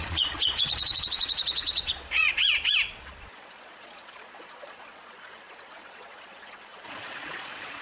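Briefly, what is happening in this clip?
Recorded harsh songbird calls strung together as a 'masteran' tutoring track: short chirps and a buzzy note.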